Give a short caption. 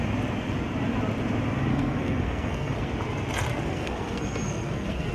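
Steady low rumble of vehicle engines and street traffic.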